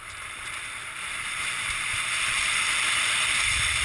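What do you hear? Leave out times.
Skis running over packed snow with wind rushing past a helmet-mounted action camera.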